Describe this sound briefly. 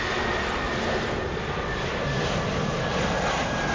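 Airbus A319-112 airliner on final approach.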